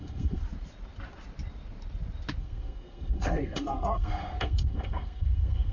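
A few sharp clicks of plastic and metal handling as the Dwarf 2 smart telescope is fitted onto a tripod's ball-head camera mount, over a low rumble.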